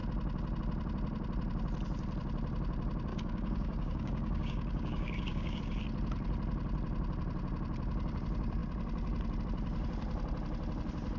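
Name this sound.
outboard motor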